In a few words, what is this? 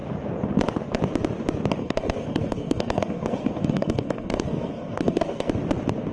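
fireworks cake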